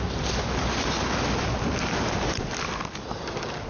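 Rustling and handling noise with steps on dry orchard grass, and one sharp click of hand pruning shears about two and a half seconds in.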